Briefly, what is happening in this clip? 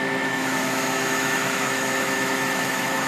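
Hydraulic platform fire appliance running its boom: a steady mechanical hum and whine from the truck's engine and hydraulic drive while the boom and cage move.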